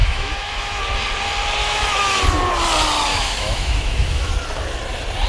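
Brushless electric motors of hobby-grade RC cars whining, the pitch rising and falling as they speed up and slow down, over a rumble of wind on the microphone.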